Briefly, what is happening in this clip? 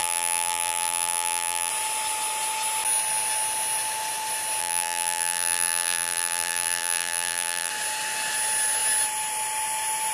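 Hand-held power tool running steadily against wood.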